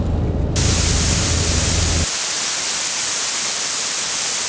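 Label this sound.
waterfall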